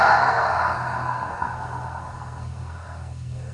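A long, deep breath out through the mouth, a rush of air that fades away over about three and a half seconds: a cleansing yoga exhale.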